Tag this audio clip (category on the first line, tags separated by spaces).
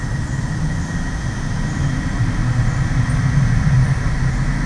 Soundscapes > Nature
raspberry-pi field-recording weather-data phenological-recording modified-soundscape alice-holt-forest sound-installation artistic-intervention data-to-sound soundscape nature Dendrophone natural-soundscape